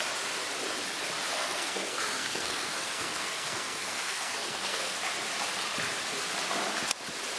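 Steady hiss of water as feet wade and splash through shallow water over stones, with a single sharp knock about six and a half seconds in.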